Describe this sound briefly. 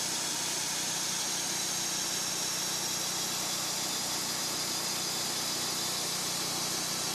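Gas engine of a Vallee portable bandsaw sawmill running steadily under load as the band blade cuts a slab from a tulip poplar log.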